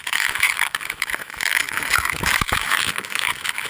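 Irregular scraping, crackling and knocking noises with many sharp clicks, starting suddenly, as gear and slush are disturbed in an ice-fishing hole while a large northern pike is brought up through it.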